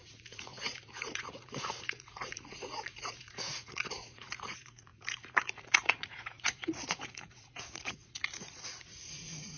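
French bulldog chewing a crunchy treat: a run of irregular crunches and clicks of the jaws.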